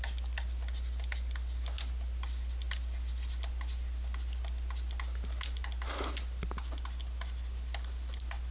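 Stylus tips tapping on a tablet as handwriting is written, a scatter of faint, irregular clicks over a steady low hum. A short, soft rush of noise comes about five and a half seconds in.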